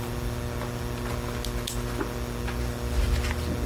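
Steady electrical mains hum with a low rumble beneath it, and two faint clicks a little before the middle.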